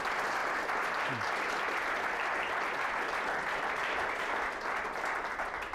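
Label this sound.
crowd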